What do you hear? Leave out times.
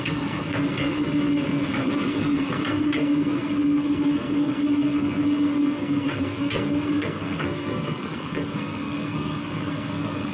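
Komatsu PC200 hydraulic excavator's diesel engine running steadily under working load as it digs.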